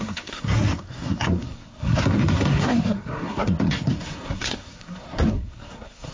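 Footsteps crunching through snow and a winter jacket rustling against the microphone, in uneven bursts, with one sharp knock about five seconds in.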